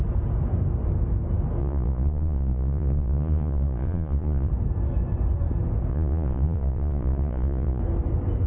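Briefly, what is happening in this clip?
Car driving along a road, heard from the car itself: loud, steady low wind and road noise.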